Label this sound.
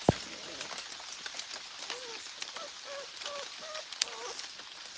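dog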